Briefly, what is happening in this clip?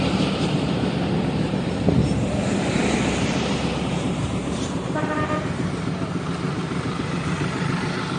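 Road traffic passing on a main road, cars and buses giving a steady engine rumble.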